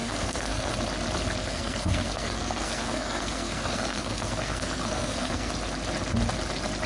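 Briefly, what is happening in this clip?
A pot of food boiling and bubbling steadily.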